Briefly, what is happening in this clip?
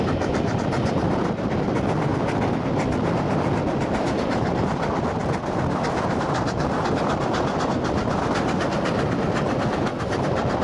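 Steam-hauled passenger train's carriages running steadily over the track, a continuous rumble and clatter of wheels on the rails, heard from an open carriage window.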